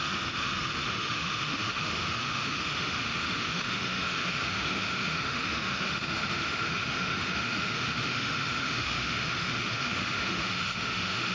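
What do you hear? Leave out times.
Onboard sound of a motorcycle riding at road speed: the engine running steadily under a constant rush of wind.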